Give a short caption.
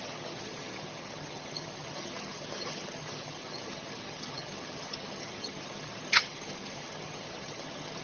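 Insects chirring in a steady high-pitched drone.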